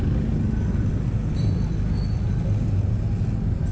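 Motor scooter riding slowly through a busy street: its engine running under a heavy, fluctuating rumble of wind on the microphone, with surrounding traffic noise.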